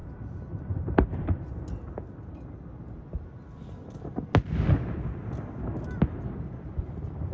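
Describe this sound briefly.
Fireworks shells bursting in the sky: a string of about ten sharp bangs.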